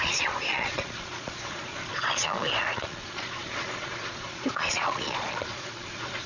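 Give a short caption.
A person whispering in three short bursts, with a few faint clicks between.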